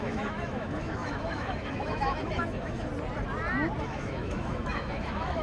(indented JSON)
{
  "title": "Thaipark, Wilmersdorf, Berlin - people gathering for picknick",
  "date": "2017-05-21 16:35:00",
  "description": "Preussenpark / Thaipark, crowd of people gathring on a Sunday afternoon for a picknick, servrd by many sellers of asian food with improvised kitchens\n(Sony PCM D50, Primo EM172)",
  "latitude": "52.49",
  "longitude": "13.31",
  "altitude": "41",
  "timezone": "Europe/Berlin"
}